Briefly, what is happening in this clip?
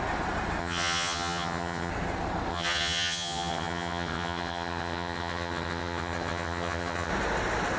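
Tatra heavy truck diesel engines running.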